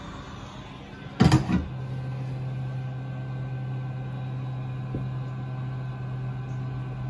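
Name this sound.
electrical hum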